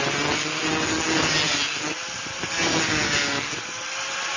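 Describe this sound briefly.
Electric angle grinder sanding the rough edges of cured fiberglass, its motor whine dipping each time the disc bites.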